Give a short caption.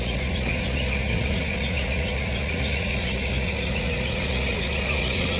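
Diesel engine of an ACE Hydra crane running steadily under load as the crane pulls an overturned dump truck upright.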